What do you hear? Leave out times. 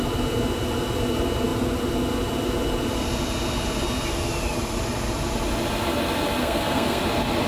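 Tornos Swiss Nano Swiss-type CNC lathe running a cycle on tiny 316 stainless steel screws: a steady mechanical hum and hiss of spindles and coolant spray.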